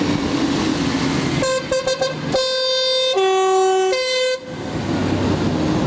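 Passing tractors and road traffic running, with a vehicle horn giving several quick toots about one and a half seconds in, then a long blast that steps down in pitch and back up before stopping about four and a half seconds in.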